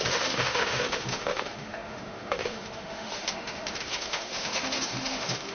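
Quarters dropping into a coin pusher machine and clinking against the piled coins: a rapid patter of small metallic clicks that thins out briefly about one and a half seconds in.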